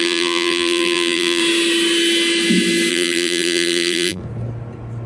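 Heat gun blowing steadily, a hiss with a steady hum, switched off abruptly about four seconds in; a faint low hum remains after.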